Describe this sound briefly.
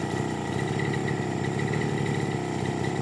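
Backpack brush cutter's small engine running steadily at an even speed, with no change in revs.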